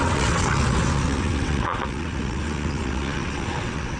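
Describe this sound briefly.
Airbus A320's jet engines at taxi idle: a steady broad rumble and whine that eases off slightly.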